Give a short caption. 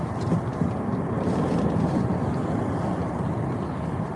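Steady low rumble of a car's engine and tyres heard inside the cabin as it rolls slowly over a snow-covered road.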